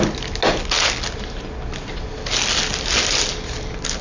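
Packaging crinkling and rustling as small flash accessories are handled and taken out, with a sharp click a little over half a second in.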